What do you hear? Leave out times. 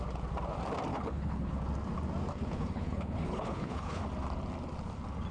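Tractor engine running steadily.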